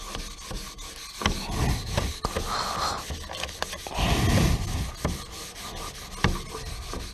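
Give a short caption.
A plastic squeegee rubbing and scraping in irregular strokes over transfer tape laid on vinyl lettering, pressing the letters down onto the trailer's painted body, with the paper-like crinkle of the transfer tape being peeled back.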